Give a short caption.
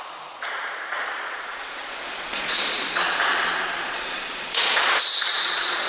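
Table tennis ball being struck by bats and bouncing on the table in a doubles rally.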